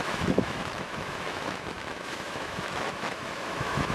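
Wind buffeting the microphone in low gusts, over the steady distant roar of a twin-engine jet airliner's engines on its takeoff roll.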